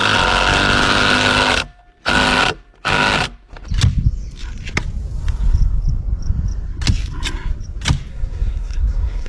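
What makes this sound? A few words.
power tool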